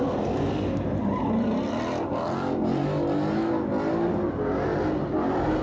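Dodge Charger R/T's 5.7-litre Hemi V8 running through its exhaust, its pitch wavering gently up and down.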